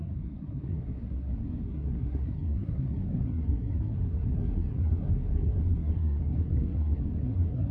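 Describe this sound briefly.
2009 Harley-Davidson Dyna Fat Bob's Twin Cam 96 V-twin idling through Vance & Hines Long Shots exhaust pipes.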